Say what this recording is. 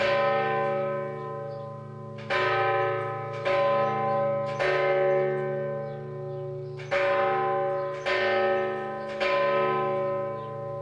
Sound effects > Other
Greek Orthodox Church bell call to 6pm vesper
Recorded 20 meters away from Our Lady Evangelistria of Tinos belfry. The hammer action can be heard before each strike. Recorded using the Zoom H2essential recorder.
exterior, Orthodox, Bells, Vesper, Greek, Ring, Cathedral, Chime, Bell, Church, Call